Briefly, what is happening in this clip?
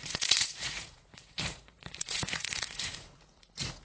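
Hands pressing and stretching glittery red clear slime, giving repeated bursts of crackling and clicking.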